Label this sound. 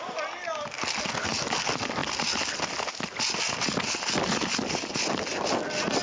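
airsoft gun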